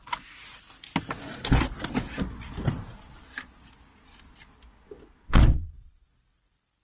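A person climbing out of a car, heard from inside the cabin: several knocks and rustles of the door and seat, then about five and a half seconds in the car door is shut with one loud, deep thud.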